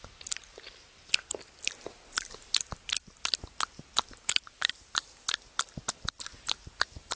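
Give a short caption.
Candy being crunched and chewed close to a wired earphone's inline microphone.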